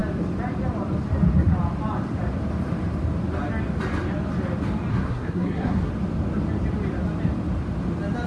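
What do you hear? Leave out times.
Cabin of an airport automated people mover tram running along its elevated guideway.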